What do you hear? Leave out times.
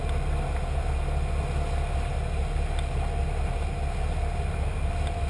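A cruiser's engine running at slow cruising speed, a steady low drone with an even pulse, heard from the flybridge.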